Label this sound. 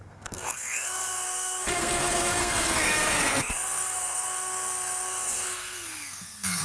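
rotary tool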